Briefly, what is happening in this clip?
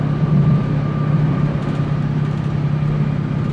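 Class 156 diesel multiple unit heard from inside the passenger saloon while under way: the steady drone of its underfloor Cummins diesel engine over the running noise of the train.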